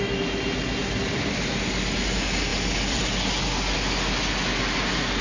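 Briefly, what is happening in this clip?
A passing vehicle.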